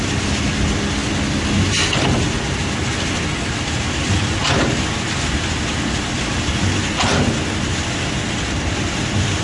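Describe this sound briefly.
Heavy construction machinery running steadily with a low rumble.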